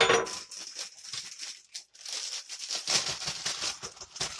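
Plastic piping bag full of batter rustling and crinkling as it is handled and lifted out of a glass jar, with a louder knock just at the start.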